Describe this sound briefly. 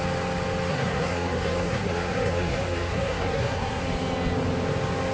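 Boatyard travel lift's engine running steadily as it hoists a cabin cruiser out of the water in its slings: a constant engine hum with a held mid-pitched tone over it.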